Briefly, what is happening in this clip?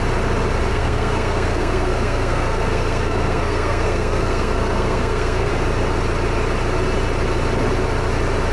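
Renault Espace IV's 2.0 dCi four-cylinder turbodiesel idling steadily, heard from inside the cabin, just after being refilled with fresh engine oil.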